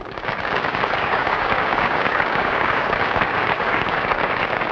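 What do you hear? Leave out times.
Studio audience applauding steadily, opening with two sharp thumps.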